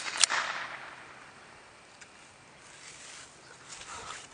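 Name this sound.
gunshot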